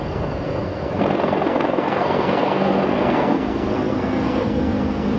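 H-53-series heavy helicopter running, a steady dense rotor and engine noise that gets louder about a second in.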